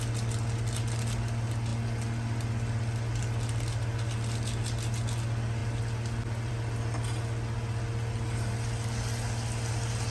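Chicken curry simmering in a nonstick kadai with a faint sizzle and crackle, over a steady low electric hum. Near the end a spatula stirs it.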